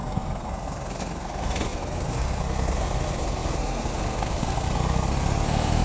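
Diesel tractor engine running at a steady idle, growing louder and heavier from about halfway through.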